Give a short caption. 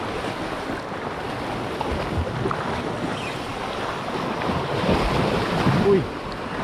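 Sea surf washing steadily against a rocky shore, with wind noise on the microphone.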